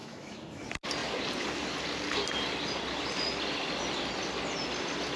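Steady outdoor background noise with a faint low hum, broken about half a second in by a sharp click where the recording cuts and the background grows louder.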